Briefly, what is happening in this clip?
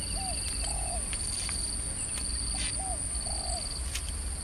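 Open-country ambience.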